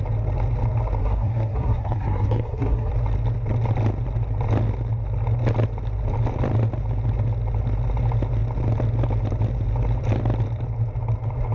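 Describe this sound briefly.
Steady low rumble of wind and road vibration picked up by a handlebar-mounted GoPro Hero 4 on a moving bicycle, with frequent short knocks and rattles from bumps in the road.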